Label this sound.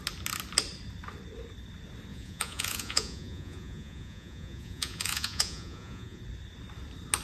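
clicking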